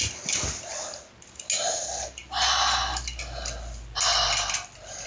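Light plastic clicks and knocks of a toy monster truck being handled and set down on a leather couch cushion, followed by four short soft hissing noises.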